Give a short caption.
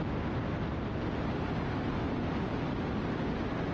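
Steady in-cabin drone of a Cessna T310R twin in level cruise: its two turbocharged Continental six-cylinder engines and propellers, heard inside the cockpit.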